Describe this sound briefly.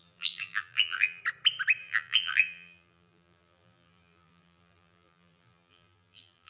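Stripe-throated bulbul singing: about eight phrases of fast, chattering repeated notes separated by short pauses.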